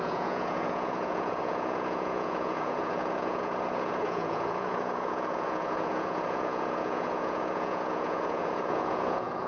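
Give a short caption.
John Deere 6430 tractor's four-cylinder diesel running steadily under load, heard from inside the cab, while the power take-off drives the Shelbourne Reynolds muck spreader's beaters flinging muck.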